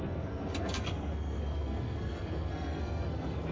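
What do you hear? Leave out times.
Train running along the track, heard from the driver's cab.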